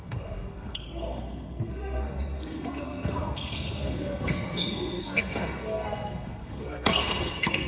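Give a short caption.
Badminton hall ambience: sports shoes squeaking on the wooden court floor under a murmur of voices.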